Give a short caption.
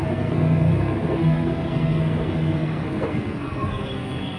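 Engine and cabin noise of a city bus heard from inside while it drives through traffic, the engine note rising and falling with speed and gear changes.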